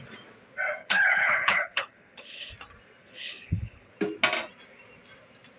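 A rooster crowing once, a call of about a second starting about half a second in, followed by a shorter sharp call a few seconds later.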